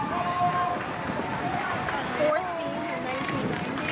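Voices calling out across the field, with several drawn-out shouted calls and some chatter, none of it close enough to make out words.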